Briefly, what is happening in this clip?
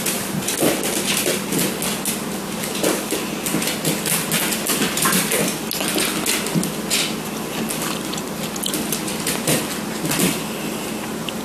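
Corgi puppy chewing and mouthing a cotton rope toy.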